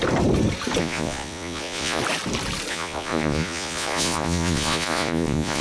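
Wind buffeting the microphone and water slapping against a fishing boat's hull, coming in uneven surges every second or two, with a few sharp ticks in between.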